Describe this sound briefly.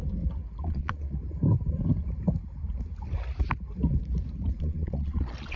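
Water sloshing and rumbling against a camera held at the sea surface, with scattered small clicks and knocks.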